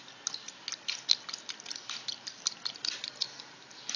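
Spoon working a thick, sticky melted chocolate and egg mixture in a steel bowl: many small, irregular wet clicks and squishes.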